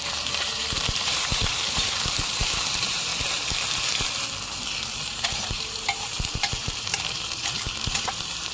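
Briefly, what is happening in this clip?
Food frying in hot oil in a pan: a steady sizzle, with scattered clicks and scrapes as it is stirred.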